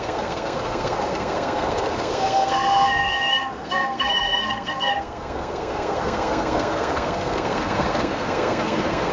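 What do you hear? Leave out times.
1-inch-scale live steam Pacific locomotive running on its miniature track, a steady rush of running noise from the engine and riding car on the rails.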